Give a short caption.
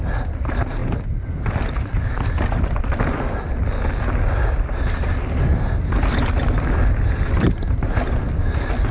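Mountain bike descending rocky singletrack: tyres rolling over loose stone and dirt, the bike rattling and knocking over rocks. Wind is buffeting the action camera's microphone, making a steady low rumble.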